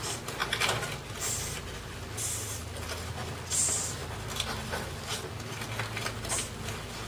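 Cardboard egg-crate flats rustling and scraping as a hand rummages through them inside a glass tank, with several short, high-pitched bursts.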